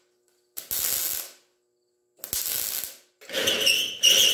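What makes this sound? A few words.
welder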